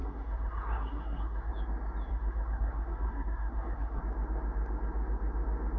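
Twin-section diesel freight locomotive approaching with its train, its engine running with a steady, regular low throb. Faint bird chirps come through early on.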